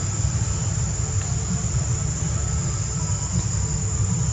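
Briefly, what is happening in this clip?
Steady high-pitched drone of insects in the trees, with a low steady rumble underneath.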